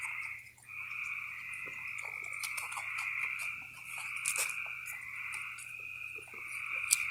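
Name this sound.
frogs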